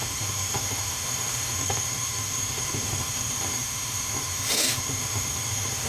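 Natural-gas furnace burners running: a steady rushing hiss of the flames over a low hum, with one short whoosh about four and a half seconds in.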